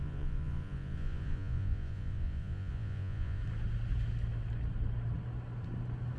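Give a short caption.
An engine running steadily.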